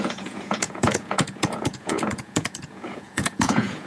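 Irregular clicks and taps on a computer keyboard, about a dozen in quick uneven succession, with two louder clicks near the end.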